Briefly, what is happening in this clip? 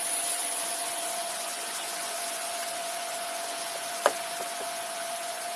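Steady hiss on a police body-worn camera's microphone in the rain.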